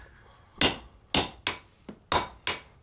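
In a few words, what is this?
hammer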